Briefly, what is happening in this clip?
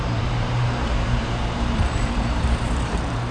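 Steady rumble of road traffic on the elevated expressway overhead: a low hum with a few steady low tones over an even hiss of tyres.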